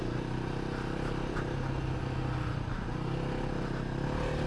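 Kawasaki KLR 250's single-cylinder four-stroke engine running under steady throttle while riding a dirt trail, its note rising a little near the end.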